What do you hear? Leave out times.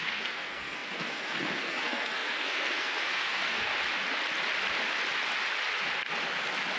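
Steady rushing noise of moving water, even and unbroken.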